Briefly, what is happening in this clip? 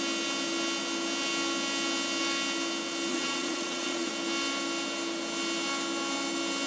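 TIG welding arc on stainless steel sheet: a steady, unbroken buzzing hum with a hiss over it.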